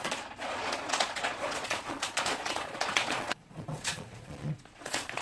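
Shiny gold wrapping paper crinkling and rustling in quick crackles as it is folded and pressed around a box, with a brief pause about three seconds in.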